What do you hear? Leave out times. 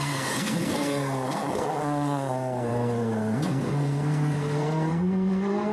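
Ford Focus WRC rally cars' turbocharged four-cylinder engines running hard on track. The engine note climbs and drops repeatedly as the cars accelerate and shift.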